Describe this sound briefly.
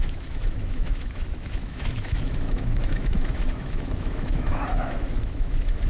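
Wind rumbling on an action camera's microphone together with a mountain bike's tyres rolling over a dry dirt trail, broken by frequent sharp clicks and rattles from the bike jolting over bumps.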